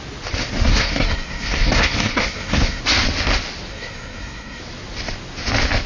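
Abyssinian kitten scrambling on a fabric blanket while chasing its tail: rustling of the cloth and soft thumps of paws. It comes in two flurries, one through the first half and a shorter one near the end.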